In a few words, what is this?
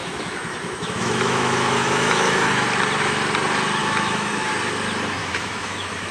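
scooter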